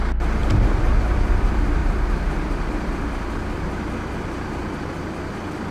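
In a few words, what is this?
vehicle engine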